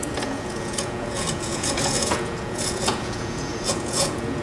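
An X-Acto knife blade cutting and scraping through scooter grip tape: a series of faint, short, scratchy strokes at uneven intervals.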